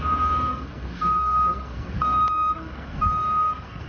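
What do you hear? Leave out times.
Ambulance engine running low.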